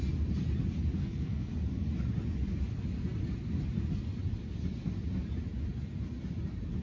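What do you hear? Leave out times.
Freight train's tank cars and boxcars rolling past at close range: a steady, heavy rumble of steel wheels on rail.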